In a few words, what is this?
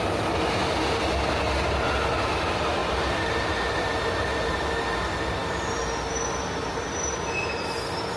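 metro train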